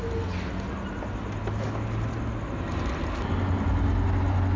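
Street traffic noise: a steady low engine rumble that gets louder about four seconds in.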